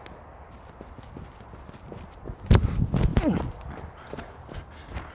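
A cricket fast bowler's run-up footsteps on artificial turf, a soft quickening patter, ending about two and a half seconds in with a loud thud of the delivery stride and a short effortful grunt as the ball is bowled.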